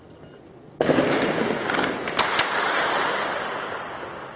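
A burst of heavy gunfire starts suddenly about a second in, crackling densely for about two seconds with a couple of sharper cracks, then echoing off buildings and dying away.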